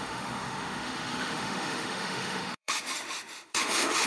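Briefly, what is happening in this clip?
Wood being hand-sawn with a hacksaw blade in quick, even back-and-forth strokes.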